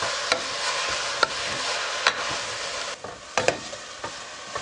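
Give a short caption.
Green vegetables sizzling as they fry in a metal saucepan, stirred with a long steel ladle that scrapes and clicks against the pan.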